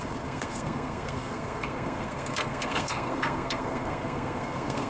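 Light metallic clicks of brake pads and their hardware clips being worked in a front caliper bracket, the pads binding a little. The clicks are scattered and come mostly between about two and four seconds in, over a steady low background hum.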